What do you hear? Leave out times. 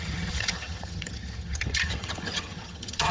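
Conifer branches and needles rustling and scraping against a climber and his rope as he descends through a tree's crown, with many sharp crackles and snaps of twigs.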